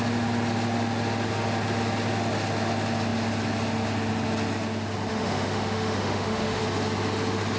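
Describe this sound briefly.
Deutz-Fahr Gigant 400 forage harvester chopping maize, its engine and chopper drum running under load as a loud, steady drone, mixed with the engine of the tractor pulling the trailer alongside.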